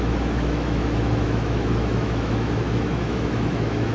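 Subway car standing at a station with its doors open: the steady hum of its air conditioning and onboard electrical equipment, with a few low held tones under an even hiss.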